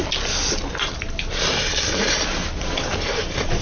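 Fingers mixing rice and chicken curry on a metal plate: soft squishing with a few light clicks against the plate, the sharpest about half a second in.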